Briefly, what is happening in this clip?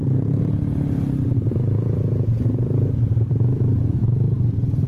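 A small engine running steadily and close, a loud low hum with a stack of overtones above it.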